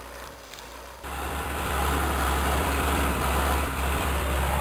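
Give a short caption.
Deutz-Fahr AgroPrima 6.06 tractor pulling a four-furrow Huard plough through soil.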